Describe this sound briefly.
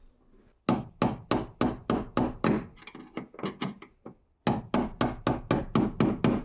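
Hammer blows fastening a metal electrical box to a wall: scattered single strikes.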